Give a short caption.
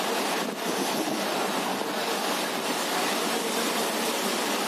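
Electric suburban local train running at speed, heard from inside the coach: a steady noise of wheels on rail mixed with wind, with no clear rhythm.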